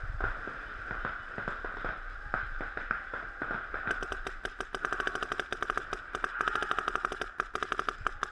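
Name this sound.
paintball marker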